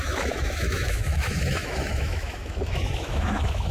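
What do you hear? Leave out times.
Wind rumbling on the microphone over the steady wash of river water lapping and sloshing around a person wading.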